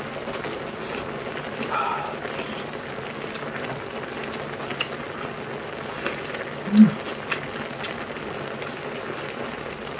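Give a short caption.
Braised kimchi stew simmering in a hot pan: a low, steady bubbling hiss. Scattered light chopstick clicks and eating sounds run over it.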